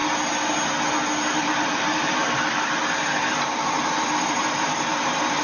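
Stainless-steel drum wet-and-dry canister vacuum cleaner running steadily at full suction, a constant whine over the rush of air through the hose.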